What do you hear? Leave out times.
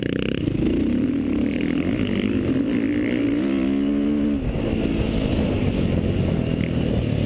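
Dirt bike engine running hard under the rider, revving up and down, its pitch climbing in sweeps several times as it accelerates.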